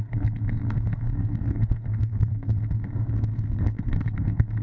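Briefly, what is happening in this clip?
Steady, muffled rumble and rattle of a camera riding on a cyclocross bike moving fast over rough dirt, leaves and grass, with frequent short knocks from bumps in the ground.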